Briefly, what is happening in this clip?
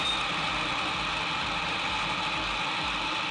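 Gas brazing torch flame hissing steadily while it heats a copper capillary-tube joint to brazing temperature.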